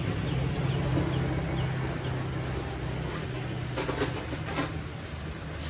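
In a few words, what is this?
engine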